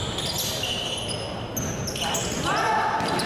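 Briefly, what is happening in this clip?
Basketball game in a large, echoing gym: a ball bouncing repeatedly on the wooden court.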